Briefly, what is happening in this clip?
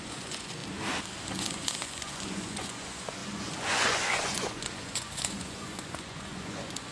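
Dry wood crackling and snapping, with irregular sharp cracks and a few louder snaps, as from a campfire or kindling being broken for it.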